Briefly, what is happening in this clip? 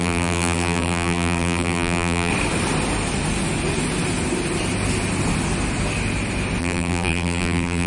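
Coach bus's diesel engine running with a steady low rumble as the bus moves slowly off.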